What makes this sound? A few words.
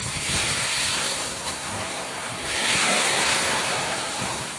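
waves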